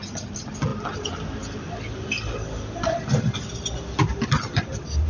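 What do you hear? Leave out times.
Outdoor basketball game: scattered sharp thuds of the ball bouncing and players moving on the hard court, at irregular times, with players' voices in the distance.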